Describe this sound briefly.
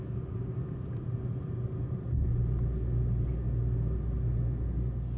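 Inside the cabin of a Seibu 001 series Laview electric train.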